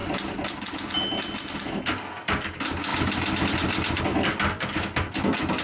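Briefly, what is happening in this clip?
1960 Olympia SG-1 standard manual typewriter being typed on at speed, a fast run of key and typebar strikes against the platen with a few brief pauses.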